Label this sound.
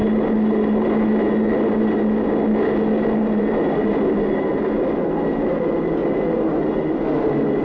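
drawbridge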